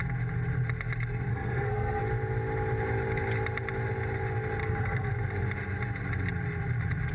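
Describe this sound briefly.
Polaris RZR side-by-side's engine running on the move, heard from inside the cab, its pitch rising and falling as the throttle is worked, over a steady rush of wind and tyre noise.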